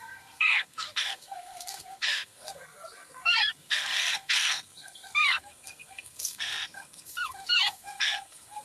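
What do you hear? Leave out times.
Birds calling.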